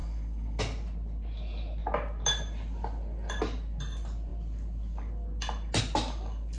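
Metal spoons clinking against dishes: about eight sharp clinks at uneven intervals, some with a short ring.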